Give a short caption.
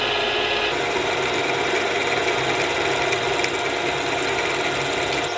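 Milling machine spindle running with a twist drill cutting into a metal block: a steady mechanical whine over the noise of the cut.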